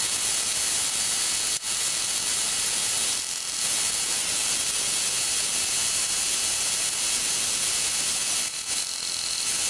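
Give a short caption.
A steady, loud hiss of noise, brightest in the treble, with a few brief dips.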